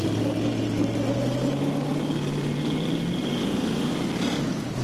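Off-road competition truck's engine pulling under load, its pitch climbing slowly for about three seconds and then easing off.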